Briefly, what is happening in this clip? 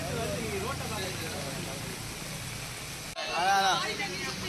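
Steady low hum of a motorcycle engine running.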